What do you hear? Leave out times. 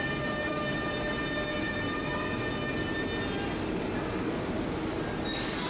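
DSB MF (IC3) diesel multiple unit pulling slowly into the platform with a low rumble.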